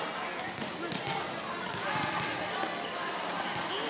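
Indistinct chatter of many girls' voices in a gym, with scattered sharp thuds of volleyballs being hit and bouncing on the hardwood floor.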